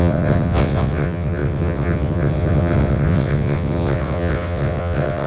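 Motorcycle engines running in the street, with a few sharp cracks near the start, the loudest about half a second in.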